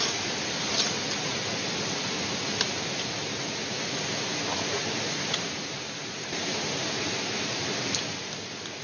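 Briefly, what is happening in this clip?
A steady, even hiss with scattered short clicks and smacks of eating: a man picking at fish with his fingers and sipping broth from a bowl with a spoon.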